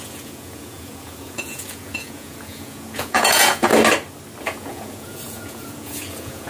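A ceramic plate clinking against a cooking pot as spring onions are tipped off it into the soup: a few light clinks, then a louder clatter of several quick hits about three and a half seconds in.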